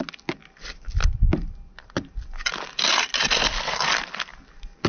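Hand scraping and raking through loose quartz pebbles and red dirt, with crunching and sharp clicks of stones knocking together; the scraping is densest about three seconds in.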